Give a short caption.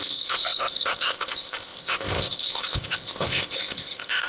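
A fishing reel's line-out clicker buzzes rapidly as a fish takes line off the rod.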